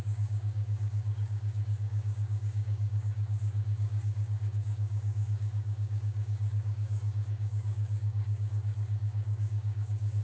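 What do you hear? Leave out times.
Steady low tone, pulsing evenly and rapidly in loudness: a theta-wave tone of the kind laid under subliminal audio.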